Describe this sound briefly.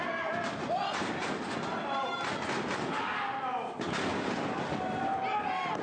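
Wrestlers' bodies slamming onto a wrestling ring's canvas mat.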